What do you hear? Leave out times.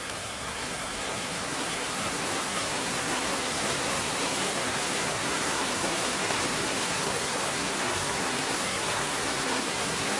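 Rushing water of a mountain stream cascading over rocks.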